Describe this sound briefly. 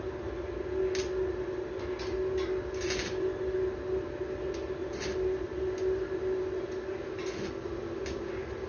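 A steady droning hum with a high, steady whine above it, broken by scattered sharp clicks now and then.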